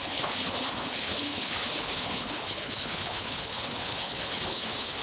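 Skewered prawns shallow-frying in oil in a pan, giving a steady sizzle.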